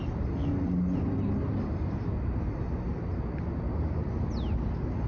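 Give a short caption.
Outdoor ambience: a steady low rumble.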